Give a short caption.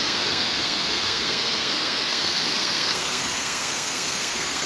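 Heavy rain falling steadily on roofs and a flooded street, a dense even hiss.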